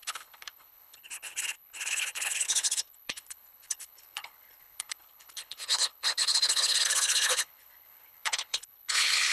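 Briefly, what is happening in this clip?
Metalworking on hand-made hinge parts.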